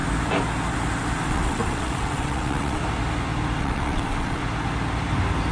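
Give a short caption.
Heavy diesel truck engines running steadily.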